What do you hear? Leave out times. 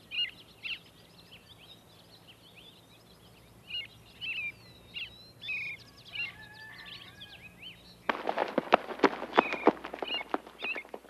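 Songbirds chirping here and there over quiet outdoor ambience with a faint steady hum.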